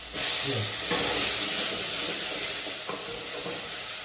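Githeri (boiled maize and beans) with onions frying in hot oil as chopped tomato is added and stirred: a steady sizzle that swells about half a second in, with a few knocks of the spoon against the pan.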